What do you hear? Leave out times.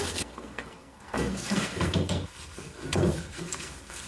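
Hand scraping old gasket sealant off a metal engine cover plate.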